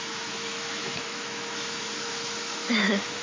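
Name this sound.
hiss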